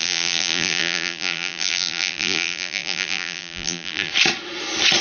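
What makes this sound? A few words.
card pack wrapper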